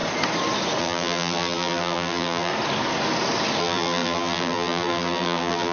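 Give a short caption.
Märklin HO-scale AC model trains running on the layout: a steady running noise of wheels on track.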